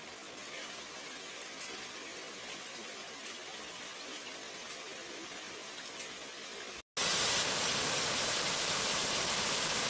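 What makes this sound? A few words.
waterfall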